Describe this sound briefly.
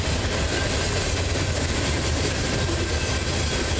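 Freight cars of a passing train rolling by at close range: a steady rumble of steel wheels on the rails.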